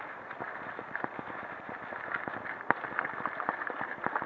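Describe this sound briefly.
Lapierre mountain bike rattling down a rough forest trail: a steady rush of tyres on dirt and dry leaves, with many small clicks and knocks from the bike jolting over the ground.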